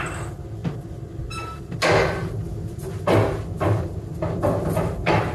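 Wooden spatula scraping and stirring scrambled eggs in a nonstick frying pan: about six irregular swishing scrapes, the loudest about two seconds in, over a low steady hum.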